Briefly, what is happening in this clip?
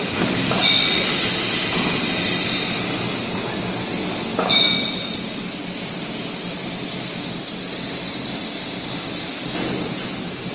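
Portable CNC plasma cutter's torch cutting steel plate: a steady, loud hiss of the plasma arc and compressed air.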